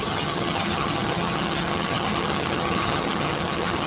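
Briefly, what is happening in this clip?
Band sawmill running, its blade ripping lengthwise through a teak log: a loud, steady machine noise that holds even throughout.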